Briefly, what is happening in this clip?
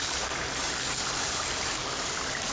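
Shrimp and zucchini slices sizzling on a hot ridged grill pan over a gas burner, a steady hiss that swells louder several times as pieces are laid on and turned with tongs.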